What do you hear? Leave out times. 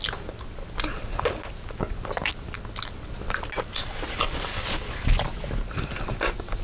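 Close-miked eating sounds of a person chewing and biting into curried meat on the bone, taken by hand: wet mouth sounds broken by many sharp crunches and clicks.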